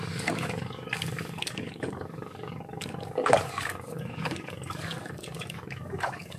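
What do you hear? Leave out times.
Knocks against the hull of a small outrigger fishing boat as a young thresher shark is handled over the side for release.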